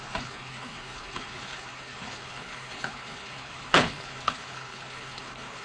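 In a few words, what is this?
frying rice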